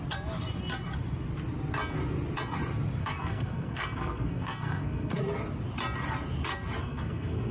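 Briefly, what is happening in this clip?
Steel spatula blades striking and scraping a large flat steel tawa griddle as taka tak organ meats are chopped in butter.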